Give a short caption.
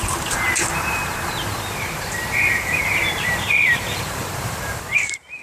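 Small birds chirping in short twittering calls over a steady low rumbling noise.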